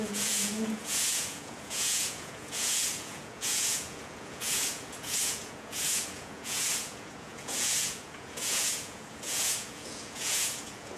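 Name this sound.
broom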